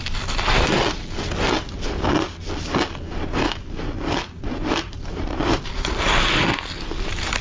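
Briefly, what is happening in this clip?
Crunching of hard packed ice being bitten and chewed: a dense run of quick crackling crunches, mouthful after mouthful, with short dips between bites.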